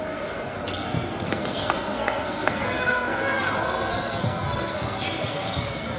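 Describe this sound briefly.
Basketball bouncing on a gym's hardwood floor during play, with occasional short sneaker squeaks.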